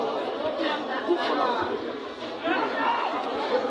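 Overlapping chatter of several people talking and calling out at once, no single voice standing out.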